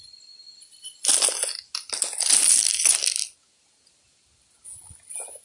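Rough crunching, scraping noise in two stretches, the first about a second in and a louder, longer one from about two to three and a half seconds in.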